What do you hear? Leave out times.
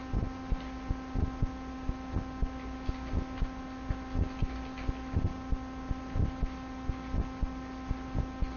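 Computer keyboard being typed on.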